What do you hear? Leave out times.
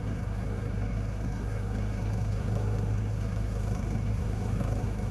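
A boat's outboard motor running steadily, heard from on board as a loud, even, low drone.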